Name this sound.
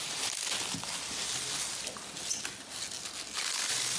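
green onions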